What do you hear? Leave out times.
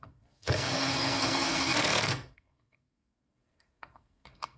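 Cordless drill-driver running the air filter housing lid screws home.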